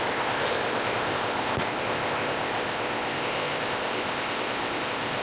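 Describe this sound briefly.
Steady rushing of a rocky mountain river running over boulders.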